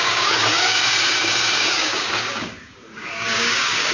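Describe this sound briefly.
Metabo RW 18 LTX 120 18-volt cordless mixer running with its spiral paddle churning liquid in a bucket.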